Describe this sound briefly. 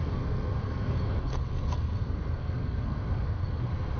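Honda ST1300 motorcycle's V4 engine running at a steady cruising speed under a heavy low rumble.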